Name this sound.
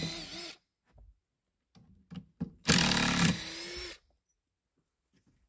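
drill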